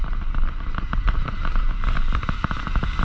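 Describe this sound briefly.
Mountain bike ridden fast over a rough cross-country trail: a dense, continuous crackle of small knocks and rattles over a steady low rumble.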